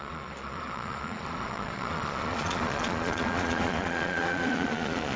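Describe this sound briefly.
A train approaching and passing close by.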